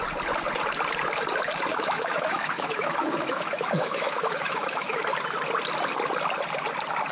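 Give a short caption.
Small rocky stream running and trickling, with hands scooping and splashing in the water.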